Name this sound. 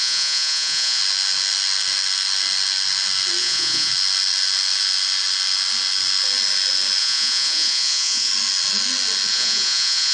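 tattoo machine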